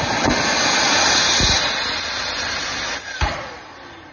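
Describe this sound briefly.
Homemade turbocharger-based turbojet on its first start attempt.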